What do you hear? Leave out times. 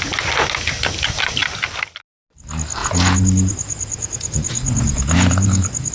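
A spoon clicks and scrapes in a plastic bowl in quick, sharp strokes. After a short silent gap, an insect such as a cricket chirrs in a fast, even pulse, over a low hum that comes and goes.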